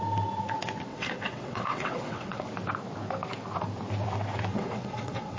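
Irregular small clicks and knocks of a JBL Clip 2 speaker's plastic housing and driver assembly being handled and pressed back together, the loudest click just under two seconds in.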